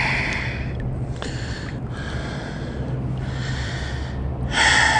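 A man breathing hard close to the microphone, a string of breaths about one a second, the loudest near the end.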